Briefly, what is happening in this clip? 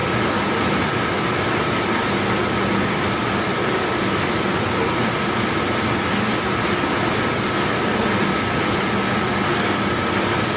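Large commercial dishwashing machine running: a steady, even rush of noise with a thin constant whine above it and a low hum underneath.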